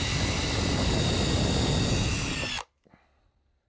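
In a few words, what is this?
drill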